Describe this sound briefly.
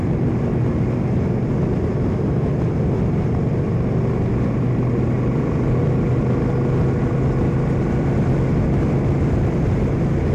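Cruiser motorcycle engine running at a steady road speed, heard from the rider's seat, with low wind rumble on the microphone.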